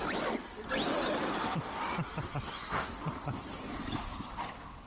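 Large brushless electric RC trucks running hard over rough ground, their motors whining up in pitch as they accelerate, with a run of short knocks and thumps from the chassis and tyres in the middle.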